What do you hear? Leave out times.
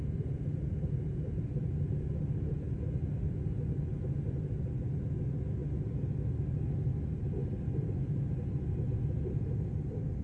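Jet airliner cabin noise: the engines and the air rushing past the fuselage make a steady low rumble, heard from a window seat as the plane climbs out after takeoff.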